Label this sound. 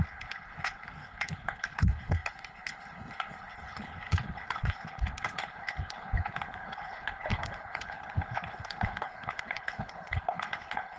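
underwater ambience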